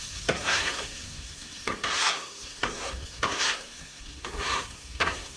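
Metal spatulas scraping and chopping across a hot Blackstone flat-top griddle, turning shredded hash browns, in sharp strokes about once a second over a steady sizzle of frying.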